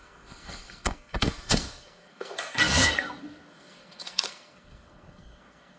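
Handling noise on the camera-carrying drone: several sharp knocks about half a second in, then a louder thud and scrape around two and a half seconds in as it is set down on a hard table top, and a couple of light clicks after.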